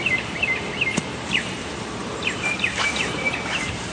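Birds chirping in quick series of short notes over a steady outdoor background hiss, with a couple of faint clicks about one and three seconds in.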